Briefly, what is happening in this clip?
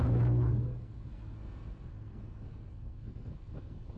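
Loud steady drone of a propeller airliner heard from inside the cabin, a deep hum from the propellers under a rushing noise.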